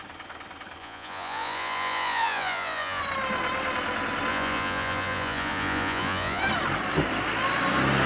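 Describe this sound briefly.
Warn Endurance 12 XP electric winch hauling a Land Rover 4WD up a muddy slope, its motor whine gliding down and up in pitch as the load changes.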